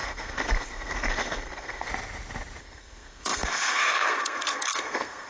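Hunting rifle gunshots in a wild boar hunt: a sharp shot about half a second in and a couple of fainter cracks, then the loudest pair of shots in quick succession just past halfway, followed by a few more quick cracks.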